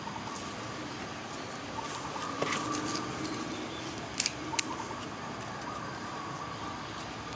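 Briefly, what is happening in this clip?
Outdoor background ambience.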